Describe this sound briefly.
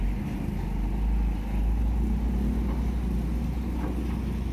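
Heavy diesel vehicles driving off a ferry ramp onto steel grating.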